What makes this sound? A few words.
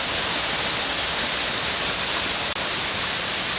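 ambient noise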